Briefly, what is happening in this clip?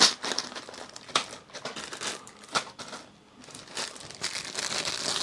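Plastic bags of loose keycaps and switches crinkling and rustling as they are handled and lifted, with scattered knocks and clatters as the bags and a plastic basket are moved.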